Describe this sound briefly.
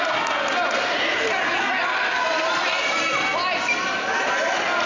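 Several voices talking and calling out over one another in a large, echoing gymnasium: spectator and coach chatter with no single clear speaker.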